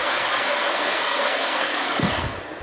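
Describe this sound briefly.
Upright vacuum cleaner running on carpet, a steady whirring drone.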